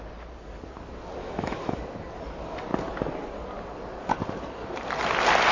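Tennis rally on a grass court: a few sharp racket-on-ball hits about a second apart. Crowd applause then swells up from about four and a half seconds in as the point is won.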